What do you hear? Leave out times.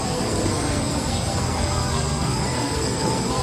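Outdoor ambience: a steady high chirring of insects over a low rumble.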